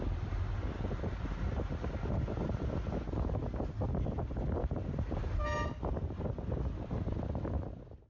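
Engine rumble and body rattling inside a moving bus, with a short horn toot about five and a half seconds in; the sound fades out near the end.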